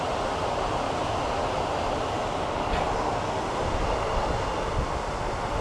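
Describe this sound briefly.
Steady running noise of a lathe and its dust-collection hood, as a small carbide tool makes light cuts on the ends of a spinning aluminum honeycomb and resin pen blank.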